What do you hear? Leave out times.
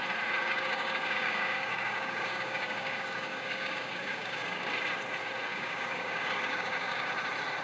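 Rescue helicopter flying overhead.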